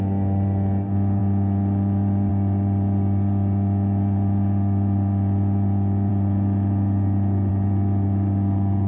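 HangKai 3.6 HP gas outboard motor running under way at steady throttle, one even engine note that holds its speed throughout.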